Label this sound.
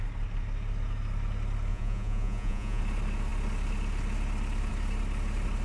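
car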